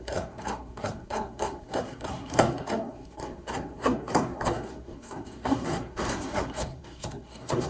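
Small screwdriver turning screws out of a Goldshell Mini Doge miner's case, with faint irregular clicks and scraping of metal on metal.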